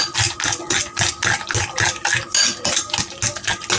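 Metal utensil beating a wet batter of eggs and mashed sweet potato in a glass bowl: quick clicks of metal against glass, about four to five strokes a second.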